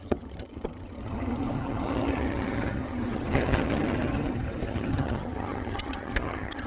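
Mountain bike riding and climbing over sandstone slickrock: rolling tyre and wind noise with a steady hum through the middle, and sharp clicks and knocks from the bike, one just after the start and several near the end.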